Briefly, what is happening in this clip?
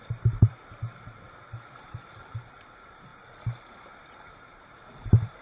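Kayak running river rapids: irregular short, low thumps against the hull from water and the paddle strokes, over a faint steady rush of water.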